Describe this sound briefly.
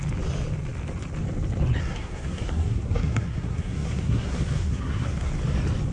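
Steady wind rumble on the microphone and tyre noise from a mountain bike riding a wet forest trail, with a few sharp knocks and rattles as the bike goes over bumps.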